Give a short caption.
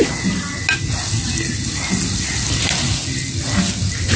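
Egg frying in oil in a frying pan, with a steady sizzle.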